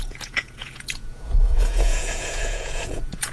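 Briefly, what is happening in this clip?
Close-up eating sounds.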